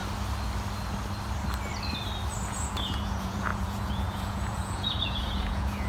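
Footsteps walking on a gravel path, with short bird chirps here and there over a steady low rumble.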